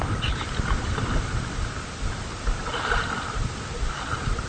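Kayak paddle strokes dipping and splashing in slow-moving river water, with water washing along the kayak's hull and a low rumble underneath; a fuller splash comes about three seconds in.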